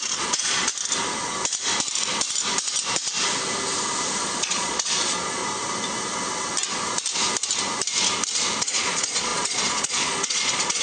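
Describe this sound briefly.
Hand hammer striking a steel sheet held over an anvil horn, a continuous run of ringing metallic blows as the curved plate of a gauntlet is shaped.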